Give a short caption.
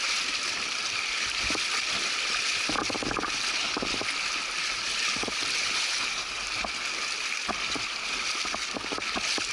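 Shallow mountain river rushing over rocks with splashing, and scattered knocks and clatter as a mountain bike is pushed through the water.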